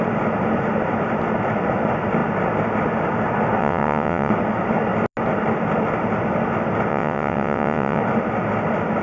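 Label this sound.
machine noise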